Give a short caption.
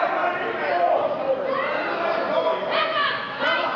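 Overlapping voices of wrestlers and spectators shouting and talking throughout, echoing in a large hall.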